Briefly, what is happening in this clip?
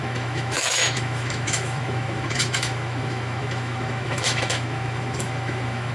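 Baby swing parts and small metal assembly hardware clinking as they are handled and fitted.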